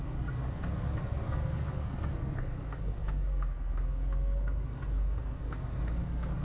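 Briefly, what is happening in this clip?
Semi truck's engine and road noise heard inside the cab while driving, a steady low rumble.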